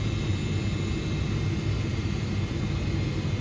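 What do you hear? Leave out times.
Boeing 777-300ER cabin noise on approach, heard from a window seat.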